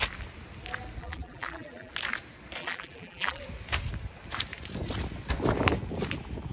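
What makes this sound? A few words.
footsteps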